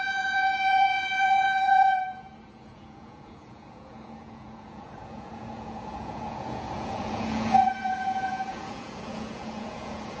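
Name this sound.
train horn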